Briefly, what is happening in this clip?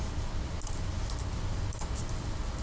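Sharp clicks of a computer mouse and keyboard, about a dozen spread irregularly, some in quick pairs, over a steady low hum.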